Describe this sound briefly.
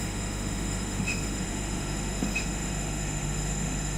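Steady low electrical hum of a CO2 laser cutting machine standing powered up.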